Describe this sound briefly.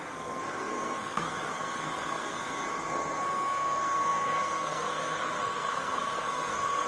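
Handheld electric heat gun running steadily, its fan giving a steady blowing rush with a faint high whine, as it heats the headlight's plastic projector holders.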